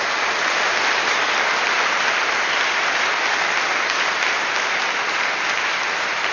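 A large seated audience applauding, a steady wash of many hands clapping in a reverberant hall. It swells in right at the start and holds steady.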